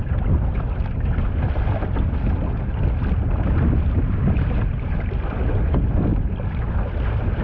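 Viking Crayfish 440 sea kayak being paddled over choppy water: the blades splash with each stroke and water rushes along the hull, under a steady rumble of wind buffeting the microphone.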